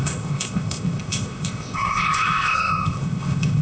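A chicken calls once, a pitched call of about a second that breaks off about three quarters of the way through, most likely a rooster crowing. Sharp clicks from eating crisp raw green mango run throughout, over a low pulsing hum.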